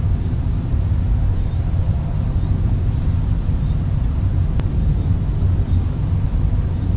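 A steady, high-pitched chirring drone over a constant low rumble, with one faint tick about four and a half seconds in.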